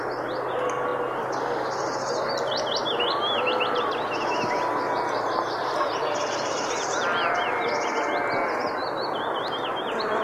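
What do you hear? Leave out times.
Many birds chirping and calling at once, with overlapping short whistles and trills, over a steady background hiss.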